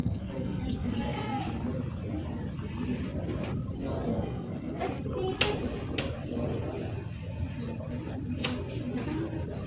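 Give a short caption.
A caged mantenan songbird calling.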